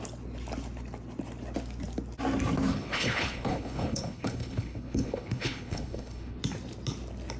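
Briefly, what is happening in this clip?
Metal spoon scraping and clinking against a glass bowl as mashed egg yolk is stirred together with yogurt.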